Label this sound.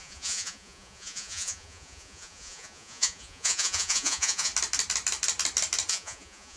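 wind-up toy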